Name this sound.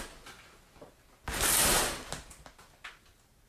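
shower curtain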